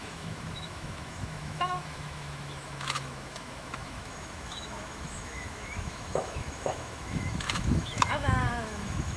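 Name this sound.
voices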